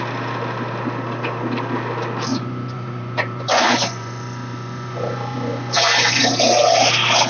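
Electric juicer running with a steady low hum while pieces of fennel are pushed down its feed chute and ground. There is a short loud grinding burst about three and a half seconds in, and a longer grinding stretch of about a second and a half near the end.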